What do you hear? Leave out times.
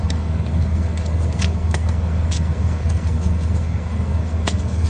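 Folded paper crabs handled in the fingers: soft scattered crinkles and ticks of the paper, over a steady low hum.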